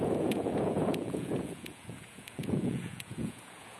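Wind on the microphone and rustling of dry grass and shrubs, loudest in the first half, with two short rustling surges near the end and a few light clicks.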